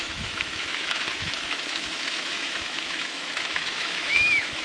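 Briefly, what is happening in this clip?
Wind on the microphone and the rumble of mountain bike tyres rolling over a rough dirt road while riding.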